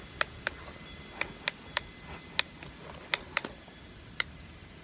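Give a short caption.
Sharp, irregular clicks and taps of hard plastic toy parts knocking together as a toy fire truck and its ladder pieces are handled, about a dozen in quick succession before they stop.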